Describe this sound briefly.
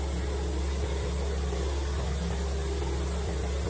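Passenger ferry's engines running at a steady cruising drone, with water rushing along the hull.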